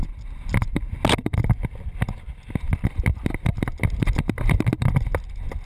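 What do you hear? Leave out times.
A freerunner's footsteps, landings and hands striking pavement, roof and ledges, heard close up from a body-worn GoPro.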